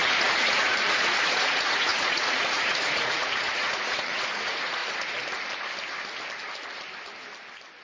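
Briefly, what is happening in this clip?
Concert audience applauding.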